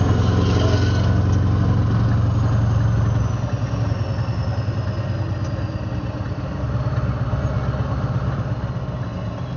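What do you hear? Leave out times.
Scania R500 V8 diesel with loud exhaust pipes, heard from inside the cab while driving slowly.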